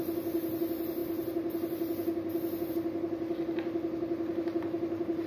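Air compressor running steadily with a fast pulsing hum, under the hiss of a paint spray gun that sprays in short bursts and stops a little over two and a half seconds in.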